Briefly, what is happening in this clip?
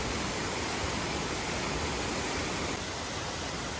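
Lower Kern River whitewater rapids running at high snowmelt flow: a loud, steady rush of churning water. Its tone shifts abruptly a few times.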